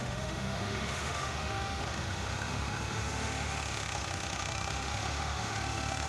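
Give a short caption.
Several farm tractors' diesel engines running hard under heavy load as they drag soil-scraper levellers through loose dirt, the engine pitch wavering up and down.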